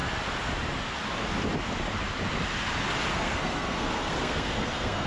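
Small surf waves washing onto a sandy shore, with wind rumbling on the microphone. A steady wash of noise with no distinct events.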